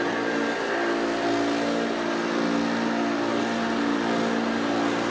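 Hoover Junior U1104 upright vacuum cleaner running as it is pushed over carpet: a loud, steady motor hum over a rush of air, its pitch wavering slightly midway.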